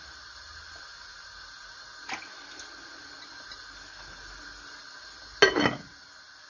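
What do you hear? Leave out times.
Pot of chicken cooking on the stove: a faint, steady, watery hiss.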